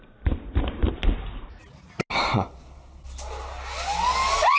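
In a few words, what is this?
thud and scream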